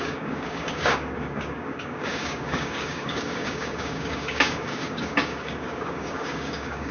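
Light table sounds during a meal: a few sharp clicks of cutlery against the pan and dishes, one about a second in and two more past the middle, with soft rustling of tissue and food being handled.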